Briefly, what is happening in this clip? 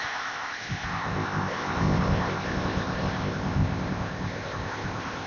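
Heavy rain pouring down in a storm, a steady loud hiss of rainfall.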